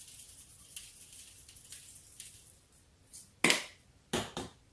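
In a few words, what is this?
spice shaker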